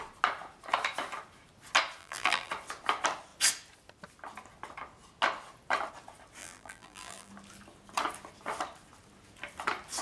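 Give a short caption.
Stacked discs of a wooden Nina Ottosson Dog Tornado puzzle toy clattering and knocking as a dog noses and paws the layers round, in irregular bursts of clicks and rattles with short pauses between.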